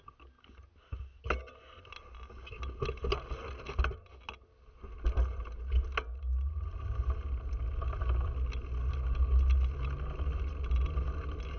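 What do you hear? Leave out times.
Mountain bike ridden over a rough dirt road, heard from a handlebar-mounted camera: low wind rumble on the microphone with clicks and knocks of the bike rattling over bumps.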